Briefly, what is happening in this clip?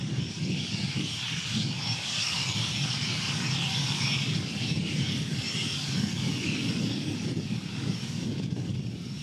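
Cessna 510 Citation Mustang's twin turbofan engines whining steadily at low thrust as the jet taxies, with a low rumble underneath.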